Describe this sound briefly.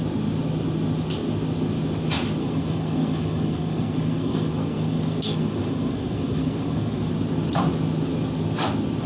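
Classroom room tone: a steady low hum, with a few scattered light clicks and taps.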